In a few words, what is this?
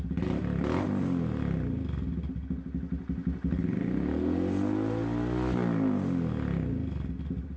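motorcycle exhaust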